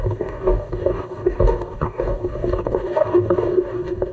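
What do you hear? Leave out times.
Light clicks, taps and scrapes of thin bamboo strips being pressed and fitted by hand into a coiled bamboo cup form, with a few sharper clicks.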